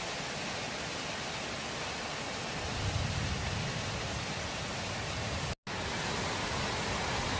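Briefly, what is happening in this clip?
Steady rain during a thunderstorm, a continuous even hiss, with low rumbles swelling up a few times.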